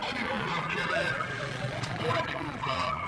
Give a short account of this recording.
Bamako - Mali, Déambulation matinale - ambiance